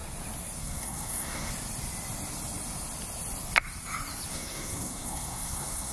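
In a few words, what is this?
knife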